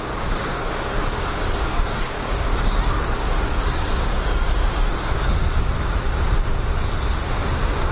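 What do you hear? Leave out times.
Jet airliner engines running: a loud, steady low rumble with a faint high whine over it for much of the time.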